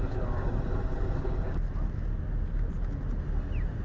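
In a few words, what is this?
crowd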